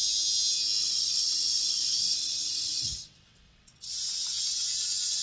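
Hornby APT power car's ringfield motor bogie running off a 9 V battery held to its contacts, a high, even whirr of the motor and gears. It stops about three seconds in and starts again a second later, running freely after new brushes and springs and cleaned, greased gears.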